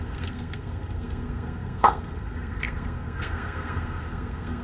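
A steady low machinery hum with light clicks and knocks of brushes and cans being handled in a plastic toolbox; the loudest is a single sharp, ringing clink almost two seconds in.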